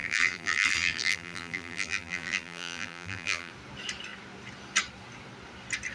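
Light clicks and rattles from a plastic toy train set on its track: a quick cluster of sharp clicks in the first second or so, then scattered softer ticks at uneven spacing.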